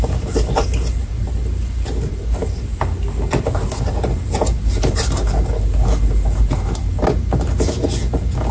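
Hands rubbing and scraping a door speaker and its wiring against the plastic door panel while pulling the short speaker wire through the opening. There are a few sharp clicks, the loudest about a third of the way in and about three-quarters through, over a low steady hum.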